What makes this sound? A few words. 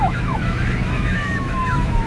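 siren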